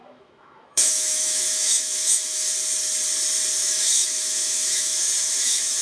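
Sandblast gun blasting rust off the steel jaw of a vintage adjustable spanner: a loud, steady hiss of air and abrasive that starts abruptly about half a second in, with a faint steady tone beneath it. The hiss shifts in character just before the end.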